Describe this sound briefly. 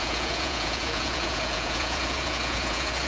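A motor vehicle's engine idling with a low steady hum under a steady rushing noise.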